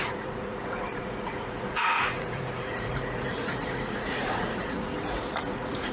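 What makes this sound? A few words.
machine hum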